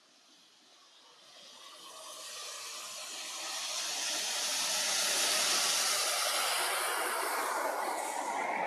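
A rushing hiss that swells over several seconds, peaks in the middle, then dies away near the end.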